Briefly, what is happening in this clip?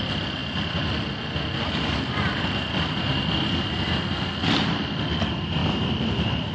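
Vehicle engines and tyres rumbling steadily in a slow-moving parade.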